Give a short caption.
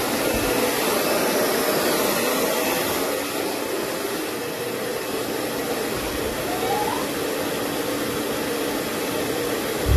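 Handheld hair dryer blowing steadily, drying a dog's coat while it is brushed.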